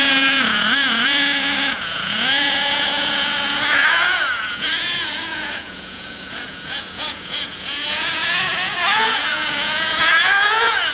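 Small two-stroke nitro (glow-fuel) engine of an RC monster truck revving up and down over and over, its pitch repeatedly rising and falling, with a quieter stretch in the middle.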